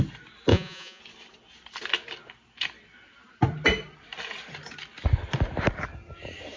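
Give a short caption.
Irregular kitchen handling noises: butter-stick paper wrappers crinkling and tearing, with knocks and thuds on the counter.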